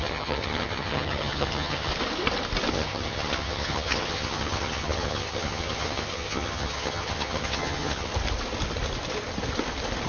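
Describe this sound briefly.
Steady rain falling, with many small drop hits scattered through an even hiss.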